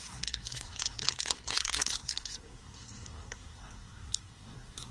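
Plastic wrapper of a small Cadbury Gems candy packet crinkling and tearing as it is opened by hand, in a quick run of crackles over the first two and a half seconds, then only a few faint clicks.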